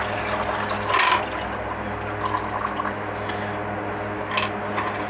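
Rust-wash solution dripping and trickling from an upturned glass jar into a plastic tub, with one louder splash a little over half a second in and a smaller one near the end. A low steady hum runs underneath.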